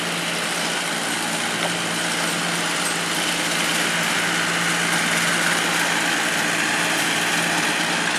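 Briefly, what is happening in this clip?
Engine of a turf aerator machine running steadily, a constant mechanical drone.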